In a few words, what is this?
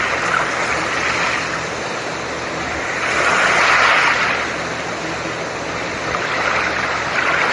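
ocean waves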